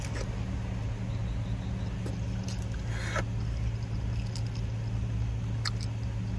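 Steady low hum of a car's idling engine heard from inside the cabin, with a few faint clicks and a short rustle about three seconds in.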